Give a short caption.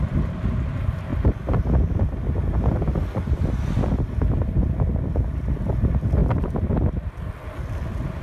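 Wind buffeting the phone's microphone while riding along a road, with a faint whine from the ride that shifts in pitch, and rougher gusts in the latter half.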